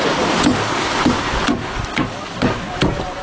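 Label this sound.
knife chopping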